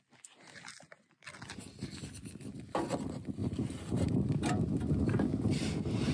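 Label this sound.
wood stove fire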